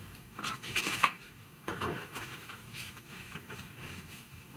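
Sheets of drawing paper rustling and crackling as a loose pencil portrait is lifted off a framed drawing, loudest about half a second in, then smaller scattered rustles.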